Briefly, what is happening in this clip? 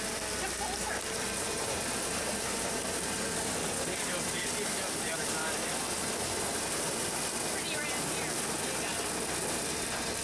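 Crush-pad machinery running steadily, a forklift and a grape hopper's conveyor, as a bin of grapes tips into the stainless hopper.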